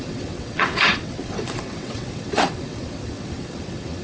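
A few short clicks and crinkles from a cardboard ink-cartridge box and its foil-wrapped cartridge being handled and set down, the loudest about a second in.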